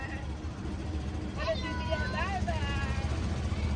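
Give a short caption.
Auto-rickshaw engine running with a steady low drone as it drives, heard from inside the open passenger compartment.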